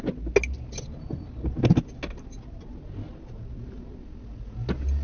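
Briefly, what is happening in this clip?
Scattered metallic clicks, clinks and knocks of tools and screws as the bolts of a conventional sewing-machine motor are loosened under the table.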